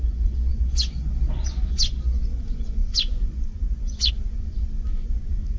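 Eurasian tree sparrows chirping: four short, high chirps, each dropping quickly in pitch, spaced about a second apart, over a faint low hum.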